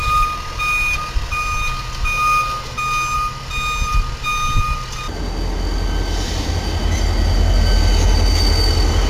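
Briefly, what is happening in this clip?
A truck's backup alarm beeping steadily: single-pitched beeps repeating at an even rate, over a low background rumble.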